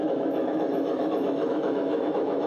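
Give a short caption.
LGB G-scale model train running steadily on a test run.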